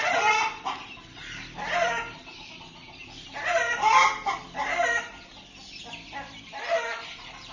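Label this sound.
chicken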